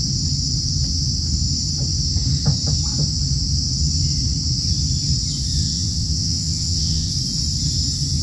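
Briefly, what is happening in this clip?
Steady, high-pitched insect chorus from the surrounding Amazon rainforest, droning without a break.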